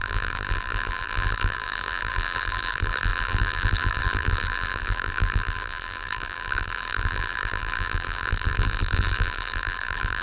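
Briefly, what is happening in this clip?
Mountain bike riding fast down a dirt forest trail, heard from a camera on the bike or rider: a continuous, uneven low rumble of wind buffeting and the bike jolting over the ground, with a steady high buzz throughout and a couple of sharp clicks.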